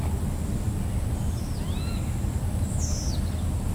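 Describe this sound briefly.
Tropical forest soundscape.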